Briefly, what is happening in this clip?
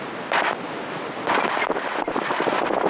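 Grumman light aircraft's single piston engine running at taxi power, heard from the cockpit as a steady, dense crackling rumble.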